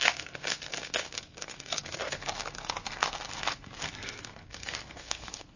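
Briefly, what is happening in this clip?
Clear plastic sleeve of a planner sticker pack crinkling as the stack of sticker sheets is slid out of it.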